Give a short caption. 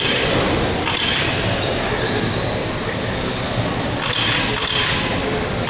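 Radio-controlled Formula 1 race cars running on an indoor carpet track: short hissing bursts come and go irregularly, several in a row, over a steady background hum from the hall.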